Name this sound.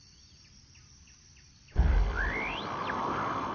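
outdoor ambience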